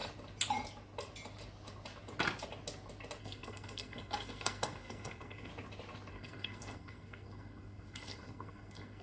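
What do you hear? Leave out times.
Scattered clinks and knocks of kitchenware against a stainless steel pot and stovetop as milk from a carton is poured into pumpkin soup.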